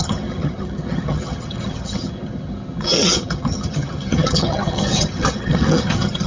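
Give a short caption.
Soft handling noise of a pebble-leather bucket bag being turned and lifted.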